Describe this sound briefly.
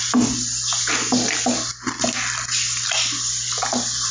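A wooden spoon stirring rice and milk in a stainless steel pot for rice pudding, with scattered scrapes and knocks against the pot.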